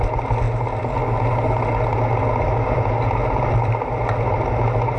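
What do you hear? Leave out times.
Wind buffeting and road rumble on a handlebar-mounted camera while a bicycle rides over wet pavement: a loud, steady low rumble for most of the time.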